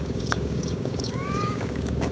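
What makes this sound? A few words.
bird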